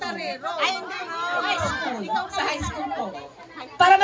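Several people talking over one another at once, softly and off the microphone: chatter.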